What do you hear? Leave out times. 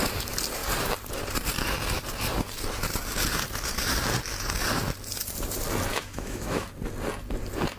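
Close-miked biting and chewing of soft, snow-like white ice.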